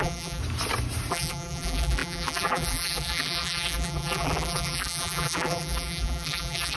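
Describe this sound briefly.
Pages of a hardcover picture book turned by hand: a handful of short paper rustles and handling noises over a steady low background hum.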